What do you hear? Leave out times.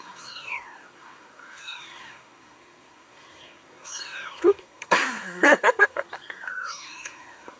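Young kittens mewing over and over, short high thin mews that rise and fall, one after another.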